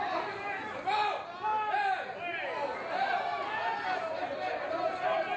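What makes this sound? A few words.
voices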